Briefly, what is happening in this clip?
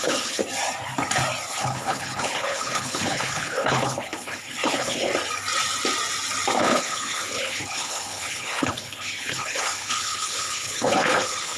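Kitchen tap running into a stainless steel sink while dishes are scrubbed and rinsed under it, with scattered clinks and knocks of dishes against each other and the sink.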